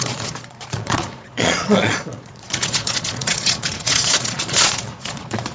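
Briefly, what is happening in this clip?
Clear plastic wrapper on a trading-card box being torn open and crinkled by hand, with quick clicking and rustling of the packaging.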